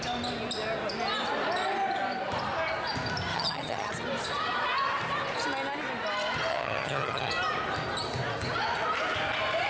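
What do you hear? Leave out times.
Basketball game sound in a gymnasium: a ball bouncing on the hardwood floor among indistinct voices of players and spectators calling out, with the echo of a large hall.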